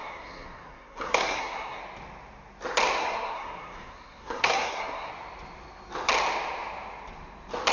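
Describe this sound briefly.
Squash ball being struck back and forth.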